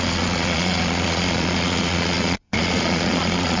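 John Deere tractor's diesel engine running hard and steady under load as it drags a tractor-pulling sled. The sound cuts out completely for a split second about two-thirds of the way through.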